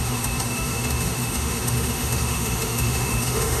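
Electric stand mixer running at a steady speed, its beater whipping cake batter in a stainless steel bowl: an even motor hum with a faint high whine.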